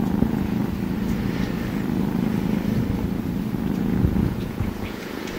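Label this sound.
cat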